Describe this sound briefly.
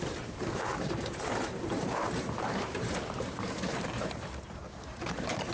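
Home-built wooden dog carpet mill turning under a walking dog: the duct-taped carpet belt rolls over bearing-mounted rollers with a steady rolling noise and many small clicks and knocks from the rollers, frame and paws.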